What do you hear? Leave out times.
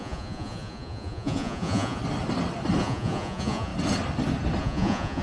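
Freight train of autorack cars rolling past slowly.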